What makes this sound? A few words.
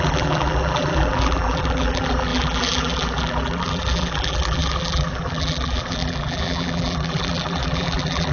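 forage harvester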